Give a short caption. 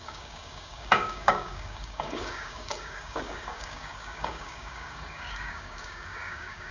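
Beef pieces frying in a metal karahi, stirred with a metal spatula: a low sizzle under scrapes and sharp clinks of the spatula against the pan.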